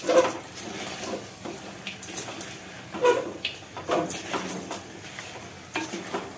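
Wooden spatula stirring a thick mutton curry in a clay pot, scraping and knocking against the pot's sides in irregular strokes.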